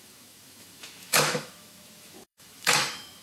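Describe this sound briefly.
A small magnet-backed circuit-board timer is smacked against one metal surface after another: stainless steel, a box grater, guitar strings.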